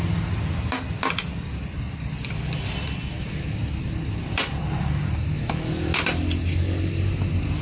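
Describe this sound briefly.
Sharp clicks and knocks from a Suzuki manual gearbox's shift mechanism being worked by hand to test the gear engagement, about a dozen at irregular intervals, over a steady low hum.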